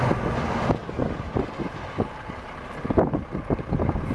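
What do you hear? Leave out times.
Cummins 10.8 L inline-six diesel engine of a 1995 Ford LT9000 mixer truck running.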